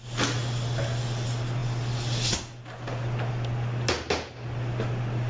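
A few short knocks and clunks of metal automatic-transmission parts being handled and set down on a workbench, over a steady low hum.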